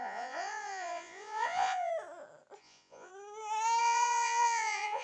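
Toddler crying: a wavering wail, a shorter rising cry, then after a brief pause one long held wail near the end.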